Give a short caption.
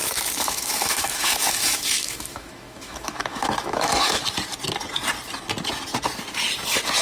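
Plastic wrap and foil card packs crinkling and tearing as a Panini Mosaic basketball card box is opened and its packs are pulled out, with irregular rustles and sharp crackles.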